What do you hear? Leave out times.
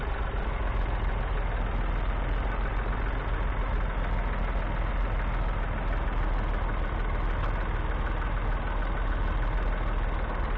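Massey Ferguson 135's 2.5-litre three-cylinder diesel engine running steadily under load as the tractor pulls a two-furrow mounted plough through stubble.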